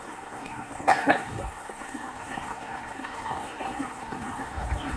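Shallow rocky stream running over and between stones, a steady trickling rush of water, with a short vocal sound about a second in.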